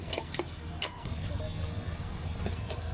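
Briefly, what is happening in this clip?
Busy street ambience: a steady low rumble of road traffic with a few scattered light clicks and faint voices.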